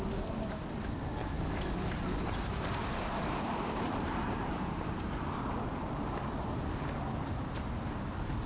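Steady city street traffic noise, swelling as a vehicle goes by near the middle, with some wind on the microphone.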